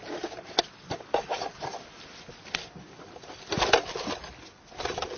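Irregular rustling and sharp clicks of close handling as a mouse is taken from a live trap in a handling bag.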